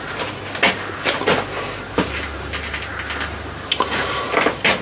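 A few faint, scattered clicks and taps, like small parts being handled, in a quiet workshop with the lathe stopped.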